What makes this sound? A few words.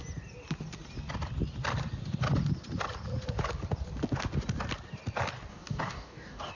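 horse hooves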